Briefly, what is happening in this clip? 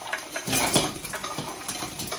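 Kitchen bowls and utensils clattering against a stainless steel pot and the counter.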